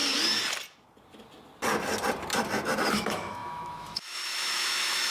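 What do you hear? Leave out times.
A wooden block being cut and shaped with tools: short passages that change between a steady tool sound and rapid back-and-forth sawing strokes through wood.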